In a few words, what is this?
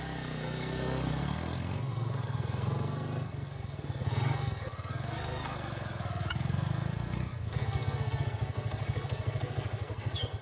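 motorcycle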